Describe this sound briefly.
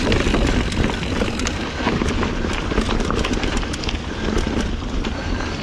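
Norco Sight A2 mountain bike ridden along a dirt singletrack: a steady rush of tyre roll and wind on the camera microphone, with constant rattles and knocks from the bike over rough ground.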